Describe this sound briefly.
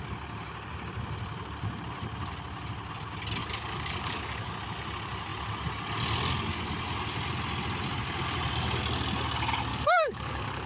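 Two diesel tractors, a John Deere and an Eicher 551 4WD, running hard under load as they pull against each other in the mud.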